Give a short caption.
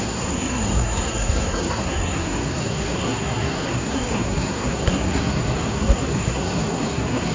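Crickets chirping in a steady chorus, with a continuous high trill over rows of repeating chirps and a low rumbling background, broken by a few faint clicks.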